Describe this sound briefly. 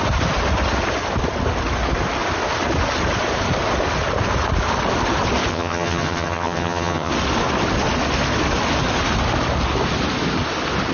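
Ford F-150 pickup on Nitto Ridge Grappler all-terrain tyres driving through a flooded road, the tyres churning and throwing up water in a steady hissing splash. Wind buffets the microphone as a low rumble underneath.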